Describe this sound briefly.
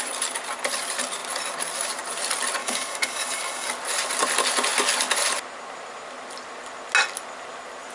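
Cornstarch being sifted through a stainless mesh sieve, with a hand tapping the sieve over a glass bowl.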